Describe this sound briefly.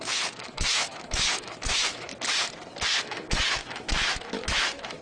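Hand spray bottle misting a pet parrot for its bath.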